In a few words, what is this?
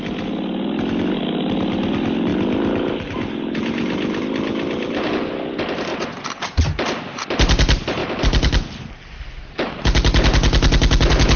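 machine gun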